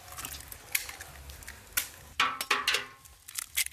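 Several people cracking eggs by hand over a large metal bowl: sharp eggshell cracks and clicks of shell on the metal come in quick, irregular succession.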